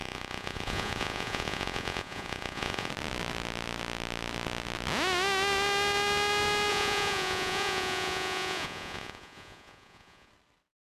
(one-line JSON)
{"title": "Vilnius, Lithuania, electromagnetic listenings: trolleys", "date": "2020-12-03 15:45:00", "description": "standing at the street with Soma Ether electromagnetic listening device. Trolleys passing by...", "latitude": "54.67", "longitude": "25.28", "altitude": "140", "timezone": "Europe/Vilnius"}